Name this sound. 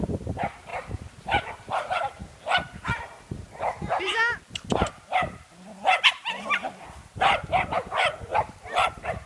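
dog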